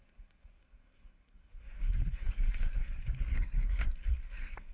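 A GoPro strapped to a Labrador's flotation vest being jolted as the dog runs through snow: heavy, irregular thumps and rustling with its strides, starting about two seconds in after a quiet start.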